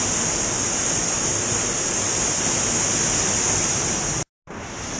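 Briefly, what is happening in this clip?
Steady rushing of a swollen mountain river pouring down cascades and a waterfall in a rock canyon.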